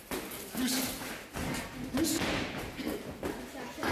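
Gloved punches landing and footwork on the ring canvas during boxing sparring: a few sharp thumps, the loudest a little over two seconds in, in a large echoing gym.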